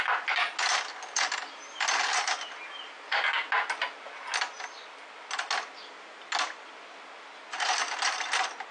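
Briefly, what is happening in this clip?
Brass .308 Winchester cartridge cases clinking as they are dropped by hand, a few at a time, into the metal tank of an ultrasonic cleaner.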